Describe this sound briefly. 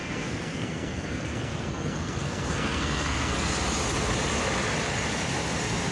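Steady vehicle and road noise.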